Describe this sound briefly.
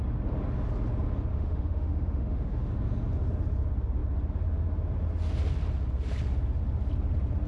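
Water splashing at the boat's hull.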